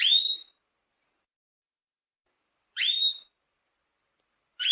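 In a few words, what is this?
canary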